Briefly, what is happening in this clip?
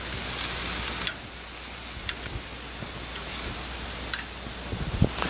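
Pork loin chops sizzling on a hot grill grate, with the short clicks of metal tongs on the chops and grate as they are turned a little for crosshatch marks.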